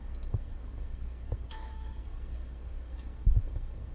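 A few faint computer mouse clicks, the strongest about three and a half seconds in, with a brief faint ringing sound about two seconds in.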